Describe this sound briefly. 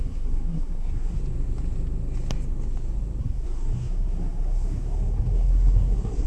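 Car engine and road noise heard from inside the cabin while driving: a steady low rumble that swells slightly a few times.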